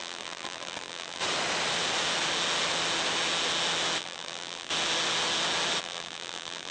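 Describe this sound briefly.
Onboard sound of a Visionaire RC aerobatic plane in flight: a steady rush of air over the on-board camera's microphone, with the drone of its electric motor and propeller running at a constant pitch underneath.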